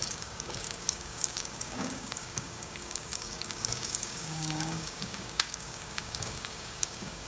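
Sliced onions and garlic sizzling and crackling in hot oil in a pot as raw potato chunks are dropped in.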